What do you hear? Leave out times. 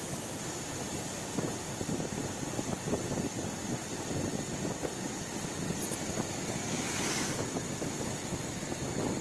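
A vehicle's engine running steadily as it travels along a road, with wind and road noise.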